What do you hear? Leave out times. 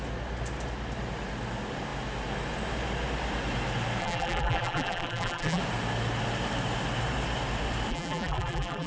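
Diesel engines of a Class 222 Meridian multiple unit running, a steady low hum.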